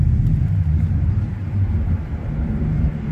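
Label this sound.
truck engine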